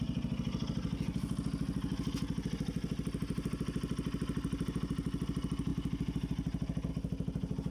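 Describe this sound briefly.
Bajaj Pulsar RS200 single-cylinder four-stroke engine idling steadily through an aftermarket Akrapovic slip-on muffler.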